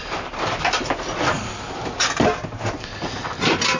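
Old car parts being shifted and knocked about inside a box truck's cargo area: several separate knocks and clatters, a few with a brief ring.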